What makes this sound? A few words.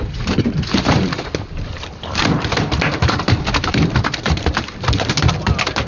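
fish on deck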